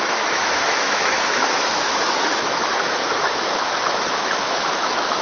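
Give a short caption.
Steady loud rush of river water and a waterfall.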